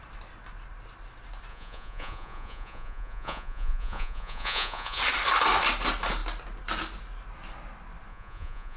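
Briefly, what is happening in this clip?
A stack of baseball trading cards handled and flipped through by hand: light clicks and ticks of card edges sliding past each other.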